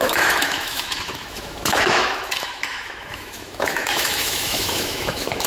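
A small object kicked about a tiled floor: sharp knocks about every two seconds, each followed by a short scrape.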